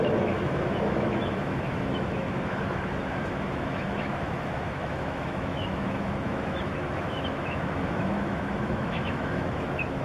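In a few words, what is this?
ship engine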